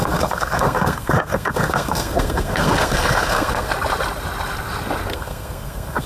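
A released great cormorant leaving its cardboard box for the water: a quick run of knocks, scuffles and splashes over a rushing background noise, thinning out after about three seconds.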